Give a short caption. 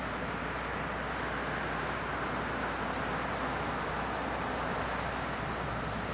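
Road traffic on a busy multi-lane road, vehicles passing steadily.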